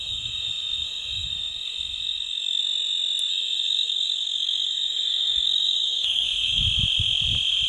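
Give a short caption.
Steady, high-pitched chorus of crickets and other insects chirring in the sagebrush. Gusts of low rumble from wind on the microphone come and go.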